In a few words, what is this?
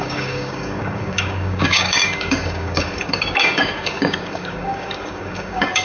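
utensils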